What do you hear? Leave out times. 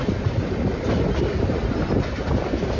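Passenger train running along the track: a loud rumble with the clatter of wheels over rail joints.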